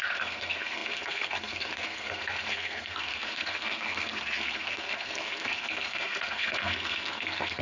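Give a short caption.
Onions and capsicum sizzling in sauce in a kadhai, with a spatula scraping and tapping against the pan as they are stirred.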